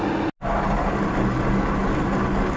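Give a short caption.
Vertical milling machine running with its cutter machining a bronze valve seat.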